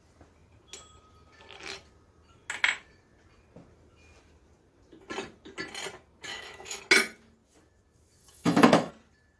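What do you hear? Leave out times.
Metal parts clinking and clanking as a shop-built puller is worked off and the wet cylinder sleeve comes out of an antique IHC Type M engine.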